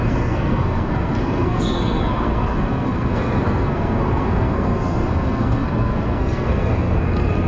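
Steady low rumble and hum of a large station's train platform beside a standing electric train, with a brief high beep about one and a half seconds in.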